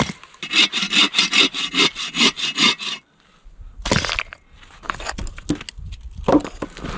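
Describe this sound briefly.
Hand saw cutting through a log, in three runs of quick back-and-forth strokes with short pauses between.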